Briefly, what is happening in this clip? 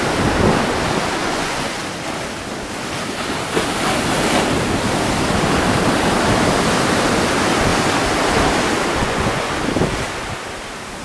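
Sea surf: waves breaking around rocks and washing up a sandy beach, a continuous rushing that swells and eases.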